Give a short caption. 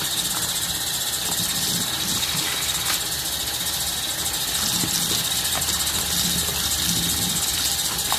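Faucet running steadily into a sink basin, water splashing onto the drain as soap suds are rinsed away.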